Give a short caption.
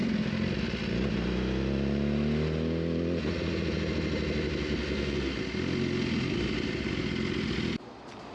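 BMW S1000RR inline-four sportbike with a full Akrapovič exhaust, heard from on board, being ridden hard.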